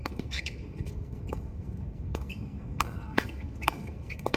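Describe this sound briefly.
Pickleball rally.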